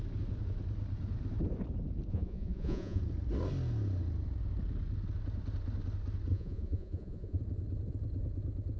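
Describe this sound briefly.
Ducati Monster S2R 1000's air-cooled L-twin engine running under way.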